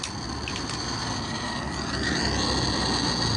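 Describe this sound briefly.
Handheld gas torch.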